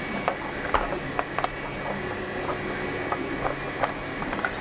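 Scattered light clicks and knocks, irregular, a few a second, as a large 2 kg filament spool is handled and pushed against a laser-cut spool holder that is too small for it.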